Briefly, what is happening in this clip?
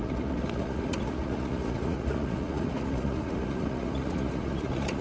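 Off-road vehicle driving along a rough dirt track: steady engine and tyre rumble, with frequent small rattles and knocks from the bumpy ground.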